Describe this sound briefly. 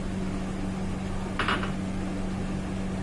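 Steady low hum under a faint even hiss.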